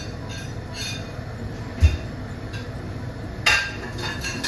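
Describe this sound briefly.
Soup simmering in a stainless steel pot on a gas stove: a steady low rumble.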